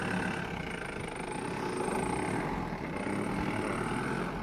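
Mahindra Bolero Maxx pickup's diesel engine running steadily while the truck, stuck in soft field soil, tries to drive out.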